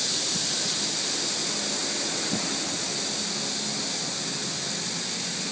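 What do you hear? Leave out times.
Chorus of cicadas in the tree canopy: a steady, high-pitched shrill drone.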